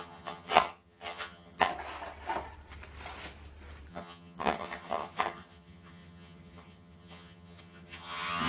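Light knocks and rustling as black carbon-fibre bracket pieces are handled on cardboard, then near the end a handheld rotary tool starts cutting into one, its loud whine dropping steadily in pitch.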